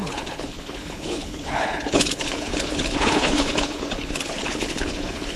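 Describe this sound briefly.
Mountain bike rolling fast over a dirt and leaf-covered trail: tyre noise, wind and the rattle of the bike over bumps.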